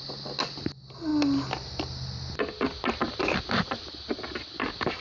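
Small plastic toy figures handled and set into a plastic toy bed on a wooden tabletop: scattered light clicks and knocks, thickest in the middle, with a brief low hum about one and a half seconds in.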